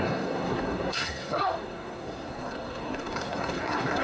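Arena crowd noise with a single sharp metallic clang of the boxing ring bell about a second in, marking the end of the round; a voice calls out briefly just after.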